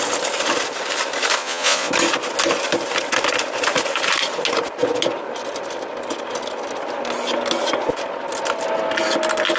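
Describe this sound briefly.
Furniture assembly handling noise.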